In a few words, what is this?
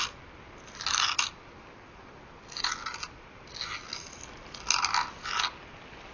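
brushing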